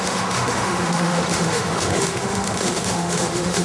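Mixed outdoor background: distant voices talking over a steady low hum, with scattered small clicks.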